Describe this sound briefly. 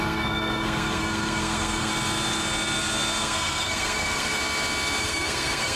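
Pressure washer spraying water onto a car body: a steady hiss of the jet and mist, with the pump motor's steady whine underneath.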